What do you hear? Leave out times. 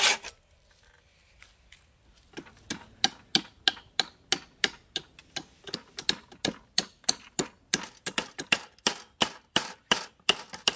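Hand saw strokes in a hardwood axe-handle blank.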